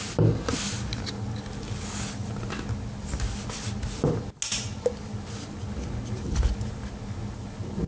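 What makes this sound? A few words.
pocket knife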